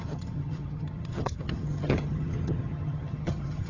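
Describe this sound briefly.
Car running, a steady low rumble.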